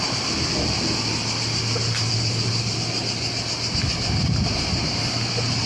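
Cicadas buzzing in a steady, high-pitched chorus. A low steady hum joins in about a second in.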